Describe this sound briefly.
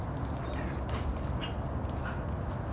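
A dog tugging, chewing and dragging a garden hose across the grass: scattered rustles and clicks over a steady background hiss. A few short, high bird chirps come through in between.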